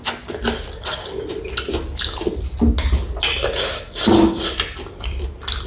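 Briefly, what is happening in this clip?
A person chewing and biting roasted chicken at close range: a dense run of short, irregular mouth clicks and crunches.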